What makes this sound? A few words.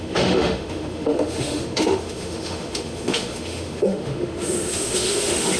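water tap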